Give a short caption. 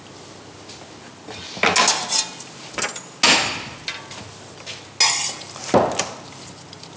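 Metal tongs clanking against a stainless steel pot while lifting out cooked pasta: about five sharp metallic knocks at irregular intervals, each with a short ring.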